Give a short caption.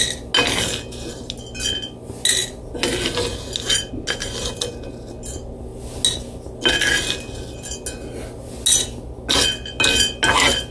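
Dark-roasted coffee beans stirred in a cast iron skillet with a wooden spatula: the beans rattle and clink, and the spatula scrapes and knocks on the pan in irregular bursts with short pauses between.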